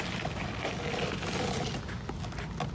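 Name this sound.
footsteps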